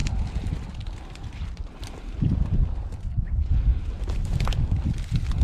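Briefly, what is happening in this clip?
Footsteps and rustling through tall dry weeds, an uneven low swishing with a few sharp clicks.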